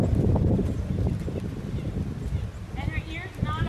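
Hoofbeats of a saddled horse moving in a circle on sandy arena footing, loudest in the first second, then softer. A high wavering call comes near the end.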